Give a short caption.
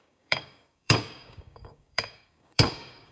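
A 3-pound hammer striking a driver to seat a new wheel bearing race into a cast trailer brake hub.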